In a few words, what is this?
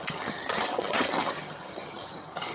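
clicks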